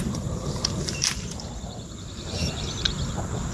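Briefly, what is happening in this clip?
A fishing cast.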